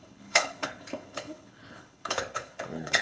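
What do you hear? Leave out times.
Metal clicks, scrapes and clinks as the cover of a Honeywell R4795 flame safeguard primary control is worked loose and lifted off.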